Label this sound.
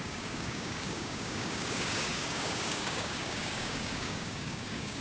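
ocean waves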